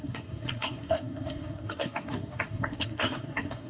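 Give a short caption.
Thick fig and semolina halwa bubbling in a pan: irregular sharp pops and splutters as thick bubbles burst at the surface.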